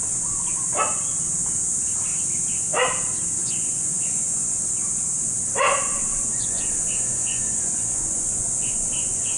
Soundscapes > Urban
250731 084650 PH Calm morning in a Filipino suburb
Calm morning in a Filipino suburb, with cicadas. I made this recording during a calm morning, from the terrace of a house located at Santa Monica Heights, which is a costal residential area near Calapan city (oriental Mindoro, Philippines). One can hear predominant cicadas, the neighbour’s dog barking sometimes, some birds chirping, as well as distant traffic hum, and few human activities. Recorded in July 2025 with a Zoom H6essential (built-in XY microphones). Fade in/out applied in Audacity.